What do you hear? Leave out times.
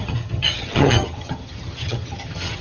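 Metal hand tools clinking and tapping on metal engine parts.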